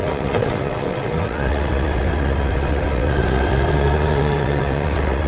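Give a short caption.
Kawasaki Z900's inline-four engine heard from the rider's seat, its pitch climbing and dropping in steps as the bike accelerates, eases off and changes gear, over a steady rush of riding noise.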